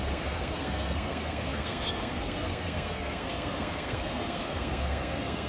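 Fast mountain river rushing through whitewater rapids over boulders: a steady, even rush of water.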